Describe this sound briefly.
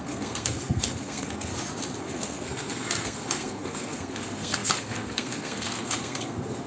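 Newspaper rustling and crinkling as it is folded, tucked in and pressed flat by hand, with a few sharper crackles scattered through.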